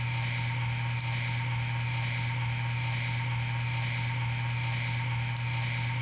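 Steady low hum with fainter higher tones above it, unchanging throughout, and two faint ticks, one about a second in and one near the end.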